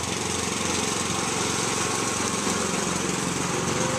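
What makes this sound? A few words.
riding lawn mower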